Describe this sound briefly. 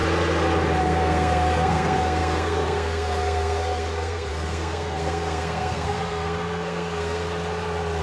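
Bobcat 763 skid-steer loader's diesel engine running steadily under load while digging a ditch.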